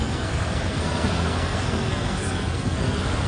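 Slow city street traffic heard from a motorcycle: a steady low engine rumble under an even hiss of road noise.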